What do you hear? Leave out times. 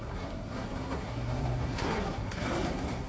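Off-road vehicle cabin while driving over rough ground: a steady low engine drone with irregular knocks and rattles as the vehicle jolts over bumps.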